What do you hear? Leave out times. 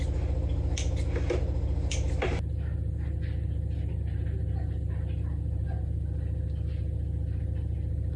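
Kitchen work sounds.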